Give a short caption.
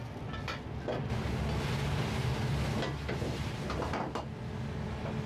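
Food frying in a wok with a steady sizzle, while a metal ladle strikes and scrapes the wok in a series of sharp, irregular clanks.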